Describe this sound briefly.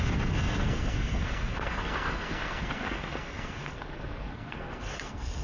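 Canyon Strive enduro mountain bike riding downhill: tyres and suspension clattering and knocking over rocks, with wind rushing over the camera's microphone.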